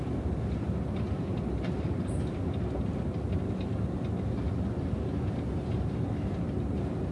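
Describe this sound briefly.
Long subway-station escalator running: a steady low mechanical rumble that does not change.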